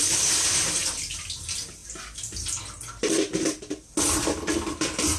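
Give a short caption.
Kitchen tap running in stops and starts into a sink as bowls are washed, with splashing and the knock and clatter of bowls and a colander against the sink.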